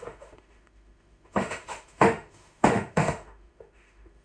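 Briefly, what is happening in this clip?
Lever-action French fry cutter pressing a peeled purple truffle potato through its blade grid.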